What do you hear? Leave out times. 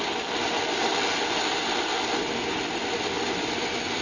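A Hago siphon-nozzle oil burner firing on the bench. Compressed air atomises the oil and the flame burns with a steady rushing noise.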